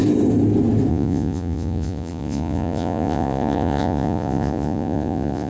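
Green felt-tip marker colouring on a paper textbook page: faint short strokes of the tip on the paper, about two or three a second.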